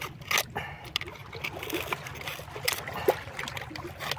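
Shallow seawater trickling and lapping among rocks on the shore, with many scattered small clicks and knocks of shells and stones being handled.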